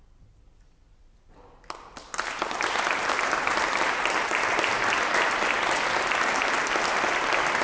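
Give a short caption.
Audience applauding.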